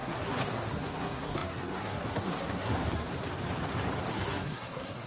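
Wind buffeting the microphone over small waves washing against shoreline rocks; the low wind rumble eases about four and a half seconds in.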